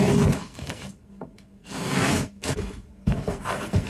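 Packing tape on a cardboard box being slit with a small blade, two scratchy rasping strokes, then a few light knocks as the flaps are opened.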